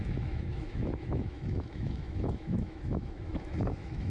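Heavy wind buffeting on the microphone while riding a gravel bike along a dirt track, with an uneven low rumble from the ride.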